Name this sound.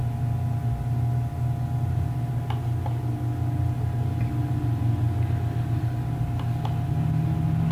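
hum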